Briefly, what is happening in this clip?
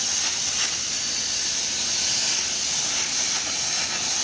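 CNC plasma cutter's torch arc hissing steadily as it cuts steel plate.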